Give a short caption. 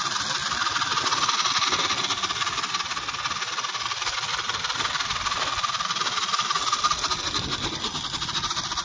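Scratch-built model steam traction engine letting off steam: a loud steady hiss.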